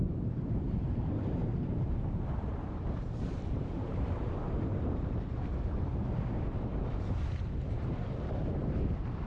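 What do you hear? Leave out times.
Steady wind buffeting the microphone over a choppy sea, with the wash of waves around the boat.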